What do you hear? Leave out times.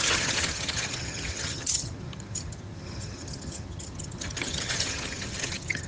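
Crinkling of a plastic zip-top bag being handled while a pecan-and-sugar filling is sprinkled out of it by hand. The crinkling comes in short bursts.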